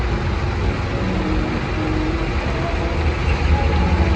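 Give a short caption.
A steady low mechanical hum runs throughout.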